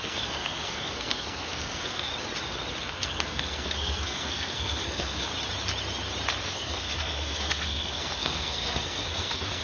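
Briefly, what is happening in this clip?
Small electric WPL C24 RC off-road truck driving.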